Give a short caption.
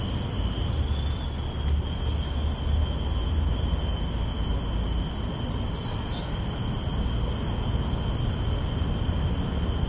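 Insects calling in a steady, continuous high-pitched chorus, several held tones at once, over a faint low rumble.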